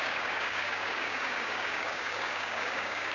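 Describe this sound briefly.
A large theatre audience applauding steadily after a punchline.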